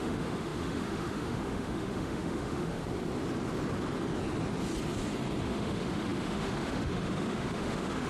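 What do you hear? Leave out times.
Stormy Black Sea surf breaking and washing up a sandy beach, with strong wind buffeting the microphone. The hiss of the wash swells each time a wave runs in, over a constant low rumble.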